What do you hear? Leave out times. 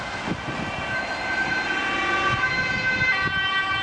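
Ambulance two-tone siren alternating between a high and a low note, growing louder as the ambulance approaches.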